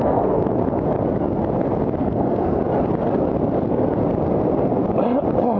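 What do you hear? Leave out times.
Wind rushing over the microphone of a bike-mounted camera while riding along a city street: a steady low rumble.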